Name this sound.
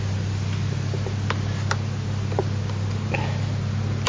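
plastic engine cover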